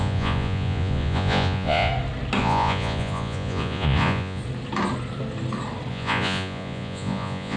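Steel ladle clinking and scraping against a kadhai at irregular intervals while pakoras are lifted out of hot oil, with the frying oil sizzling underneath.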